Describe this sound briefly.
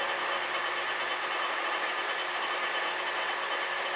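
Bridgeport Romi E-Z Path I CNC lathe running through its program: a steady machine hum with several constant tones, as the spindle turns and the carriage feeds slowly along the ways on a pass.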